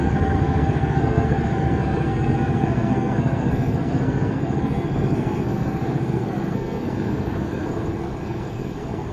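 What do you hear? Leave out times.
Diesel engine of a departing Bombardier ALP-45DP dual-mode locomotive running, fading as the train pulls away.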